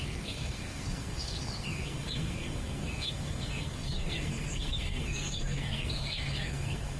Countryside Birds Lambs Rhos Wales April 8am
All recorded whilst staying in a converted barn in Rhos, Wales. Recorded at 8am. Recorded on my Zoom H4N, there maybe some wind noise in places and maybe a very high flying jet, but mostly it is just the sound of nature. There is a nearby stream in the background too. These are the original uncompressed untreated files.
Hope it is useful to someone
Ambiance, ambience, ambient, atmosphere, bird, birds, birdsong, Countryside, evening, farm, field, field-recording, lambs, nature, sheep, spring, starling, Wales